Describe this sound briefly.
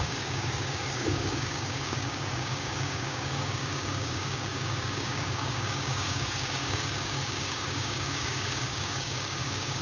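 Kailan (Chinese broccoli) sizzling steadily in a hot frying pan as it stir-fries, an even hiss with a low steady hum beneath.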